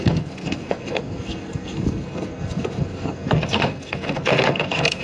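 Hard plastic clicking and knocking as the parts of a Toyota Tundra grille are handled and worked loose by hand. The clicks are scattered at first and come thick and fast over the last couple of seconds.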